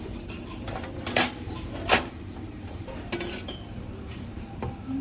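Objects being handled: a few light knocks and clinks over a steady low background, the two sharpest about one and a half seconds in and half a second later.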